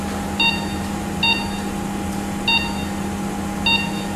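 Operating-theatre patient monitor giving its short pulse-oximeter beep about once a second, four times, over a steady hum of theatre equipment.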